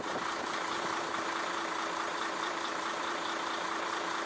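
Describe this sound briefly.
Steady running noise of a Mercedes-Benz Actros truck's diesel engine idling.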